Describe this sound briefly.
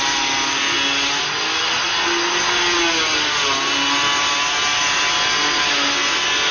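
Handheld angle grinder with a cutting disc running steadily as it cuts a long straight line through a 4 mm GRC fibre cement board.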